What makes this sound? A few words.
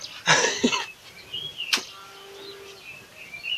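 birds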